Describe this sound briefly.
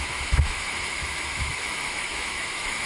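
Swollen Patapsco River rapids rushing steadily in high water.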